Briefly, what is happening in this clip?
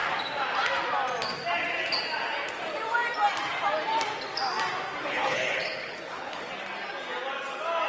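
Basketball game sound in a gymnasium: the ball bouncing on the hardwood court amid players' and spectators' voices, echoing in the large hall.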